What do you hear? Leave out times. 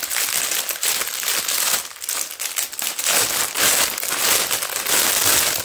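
Thin clear plastic polybag crinkling and crackling irregularly as it is handled and pulled open.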